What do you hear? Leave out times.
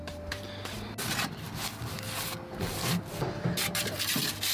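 Metal pizza peel scraping and rubbing on the stone floor of a small pizza oven as it slides under the pizza.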